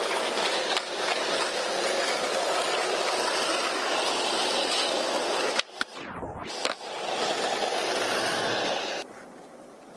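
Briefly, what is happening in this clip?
Skateboard wheels rolling over the skatepark's asphalt, cut by sharp clacks and knocks as boards pop, hit ledges and land.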